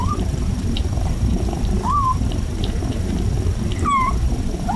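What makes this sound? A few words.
kitten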